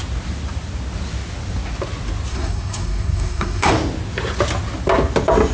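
Scattered clicks, knocks and rubbing of a panel air filter element being handled and worked into a car's plastic air filter housing, with the sharpest knock about five seconds in. A low steady rumble runs underneath.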